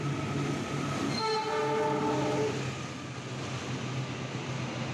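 A diesel locomotive sounds its horn once for about a second, starting about one and a half seconds in, while the passenger train it hauls rumbles through the station.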